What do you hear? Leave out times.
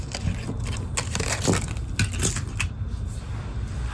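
Hands handling jewelry.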